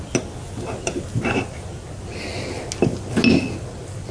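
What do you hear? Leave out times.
Scattered light clicks and taps of a plastic brush and small brass lantern parts against a ceramic bowl while naval jelly is dabbed on, with a few louder knocks, about four in all.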